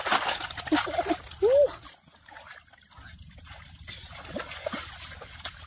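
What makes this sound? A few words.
water splashing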